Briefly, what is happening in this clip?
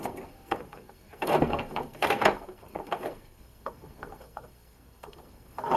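Handling noises of electrical wiring work: insulated cable rustling and scuffing as it is pulled and fed into a metal electrical enclosure, with scattered sharp clicks and knocks against the panel. The noises come in irregular bursts.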